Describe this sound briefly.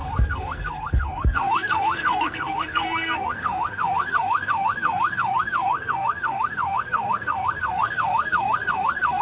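Ambulance siren sounding without a break.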